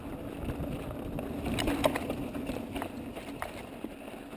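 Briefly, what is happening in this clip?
Ibis Mojo mountain bike descending a loose dirt and gravel trail.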